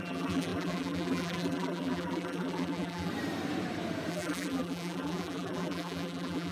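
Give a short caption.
Cabin noise of a 2019 Nova Bus LFS Hybrid city bus in motion: steady drivetrain and road noise.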